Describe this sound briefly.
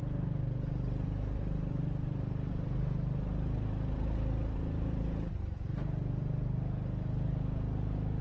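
Motorcycle engine running steadily at low speed, heard from on the bike as it rolls slowly along.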